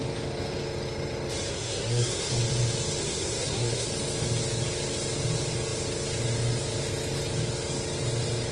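Airbrush spraying, a steady hiss that grows brighter about one and a half seconds in, with a steady hum underneath.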